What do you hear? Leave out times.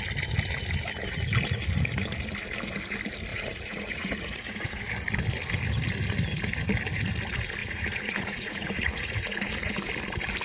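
Steady outdoor background noise: an even hiss with an uneven low rumble underneath.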